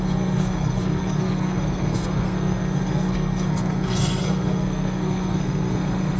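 An engine running steadily at an even idle, with a brief metallic clink about three and a half seconds in.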